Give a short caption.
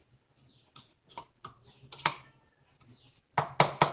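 Metal spoon scraping and clinking against the inside of a stainless steel mixer-grinder jar, loosening thick ground spice paste between grinds. Faint, scattered clicks.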